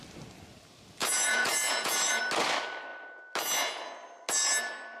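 About seven 9mm pistol shots, starting about a second in, each hit followed by the ringing clang of a steel silhouette target.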